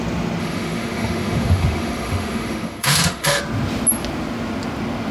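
Benchtop centrifuge (Centra CL2) lid being released and opened: two loud plastic clacks about two and a half seconds in, then a sharp click, over a faint steady low hum.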